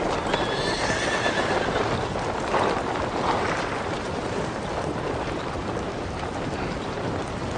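Horses in an outdoor film soundtrack: a faint horse whinny about half a second in, then a couple of soft breathy swells, over a steady wash of wind and open-air ambience.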